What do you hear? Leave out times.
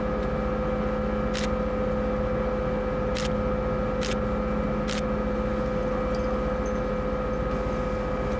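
MV Queen of Cumberland's engines and shipboard machinery running steadily, a constant drone with a few held humming notes.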